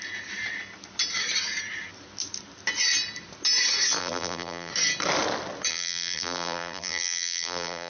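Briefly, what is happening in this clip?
Peanuts rattling and a spatula scraping as they are dry-roasted and stirred in a pan, in short irregular strokes.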